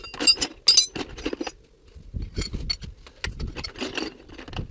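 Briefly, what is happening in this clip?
Metal hand tools being handled: irregular clinks, clatters and knocks of spanners, a ratchet and sockets being picked up and put down.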